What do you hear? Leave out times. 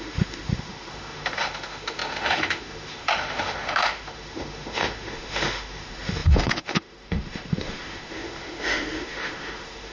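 Handling sounds.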